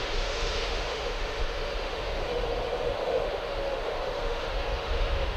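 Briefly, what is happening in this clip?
ATR 72-500 turboprop's engines and propellers running during its landing roll-out.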